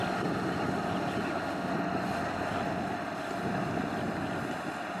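Kubota DC-70 combine harvester's diesel engine and threshing machinery running steadily at working load as it cuts and threshes rice, a continuous even hum.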